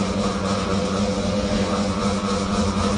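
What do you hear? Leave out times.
A steady, unchanging mechanical hum with a low rumble, from a motor running.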